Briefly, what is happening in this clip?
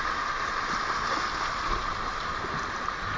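Whitewater rapids rushing around a kayak as a steady hiss, with scattered sharp splashes and knocks.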